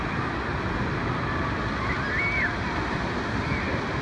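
Wave-pool waves rushing and breaking in a steady wash of water noise. About two seconds in, a brief high-pitched shriek rises and falls over it.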